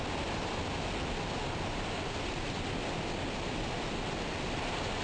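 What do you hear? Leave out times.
Hurricane-force wind blowing steadily through trees, with heavy wind buffeting on the microphone.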